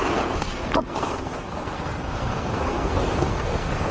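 Skis scraping over hard, scratchy piste snow that is not powder, a steady rushing hiss with wind blowing over the microphone, and a brief squeak about a second in.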